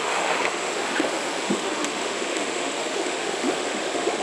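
A small creek running over shallow, rocky stretches: a steady rush of moving water, with a few faint ticks.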